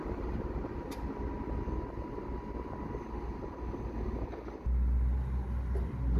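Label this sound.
excavator engine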